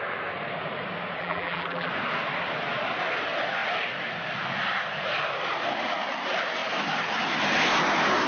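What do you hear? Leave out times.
Piston engines of single-engine propeller airplanes running.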